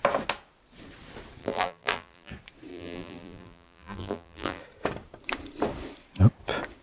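Wooden parts and small tools handled on a workbench: irregular light knocks, clicks and short scrapes of wood on wood, with one heavier knock about six seconds in.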